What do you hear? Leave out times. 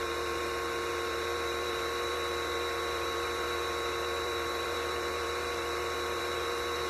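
Electric pressure washer's motor and pump running steadily under load with a constant whine, its spray jet hissing as it washes a car.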